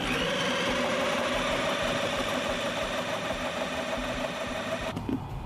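Corded electric drill with a mixing paddle spinning up and running steadily, a whine over a broad noise, as it mixes thin-set mortar in a plastic bucket; it cuts off sharply about five seconds in.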